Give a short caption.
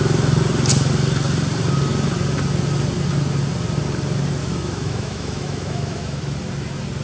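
A motor vehicle's engine hum, low and steady, slowly fading away.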